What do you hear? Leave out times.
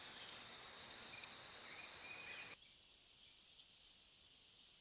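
Pin-tailed manakin singing.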